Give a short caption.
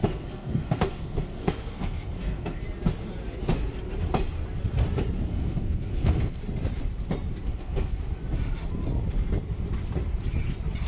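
Passenger train running along the track, heard from aboard.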